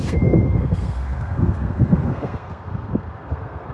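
Power liftgate of a 2024 Cadillac LYRIQ closing, with its warning chime giving one steady high beep about half a second in. Low, uneven rumbling noise runs underneath.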